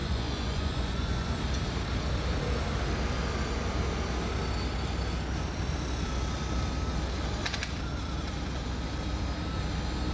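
Power tool with an abrasive pad running steadily, scrubbing rust and scale off the wheel hub's flat mounting face before a new brake disc goes on. A quick cluster of clicks comes about seven and a half seconds in.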